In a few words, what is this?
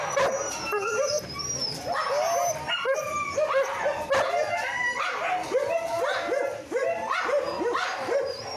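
dog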